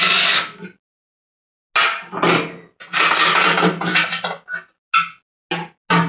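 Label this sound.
cordless drill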